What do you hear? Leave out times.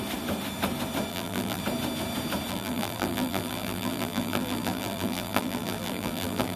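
Motorized treadmill running at speed with a steady motor hum.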